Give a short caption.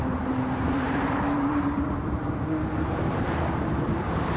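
Steady, loud road-traffic noise from cars and trucks passing close by on the bridge roadway, with repeated brief swells as individual vehicles go past.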